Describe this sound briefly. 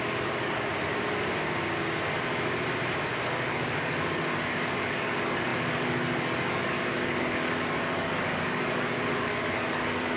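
Mitsubishi S12R-MPTA V12 turbocharged marine diesel engine running steadily at about 1650 rpm on a test run after a complete overhaul.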